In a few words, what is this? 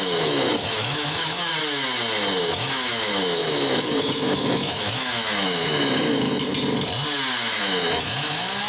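chainsaw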